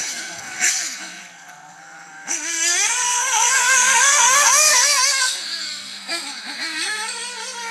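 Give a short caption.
Several 1:8-scale nitro RC buggies' small two-stroke glow engines revving hard, their high pitch constantly rising and falling as they accelerate and brake around the track.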